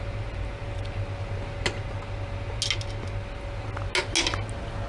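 A metal fork clinks twice in quick succession against a metal baking tray about four seconds in, after a few fainter clicks. A faint steady hum runs underneath.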